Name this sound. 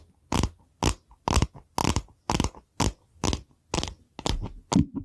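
plastic case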